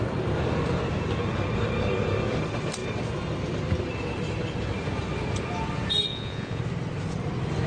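Steady low rumble of street traffic, with a few sharp clicks and a brief high tone about six seconds in.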